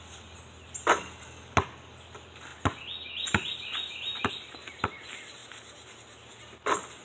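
A basketball being dribbled, bouncing with sharp smacks about every second, with two rougher knocks, one just over half a second in and one about six and a half seconds in. Birds chirp throughout, with a quick run of chirps in the middle.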